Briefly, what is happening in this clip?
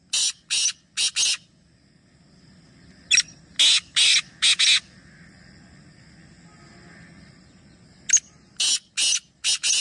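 Black francolin (kala teetar) calling.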